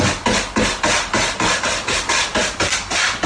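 Paintbrush stroking glaze back and forth across a stretched canvas, a soft scratchy swish about three times a second.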